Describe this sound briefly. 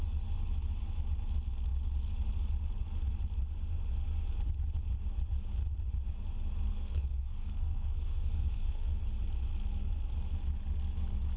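Motorcycle cruising at a steady road speed: a loud, steady low wind rush on the handlebar-mounted microphone with the engine's drone underneath.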